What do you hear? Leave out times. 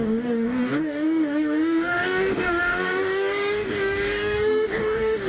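Kawasaki ZX-10R 1000cc inline-four superbike engine at full race pace, heard from inside the cockpit: engine speed climbs and falls again and again as the car is driven hard through the gears and corners.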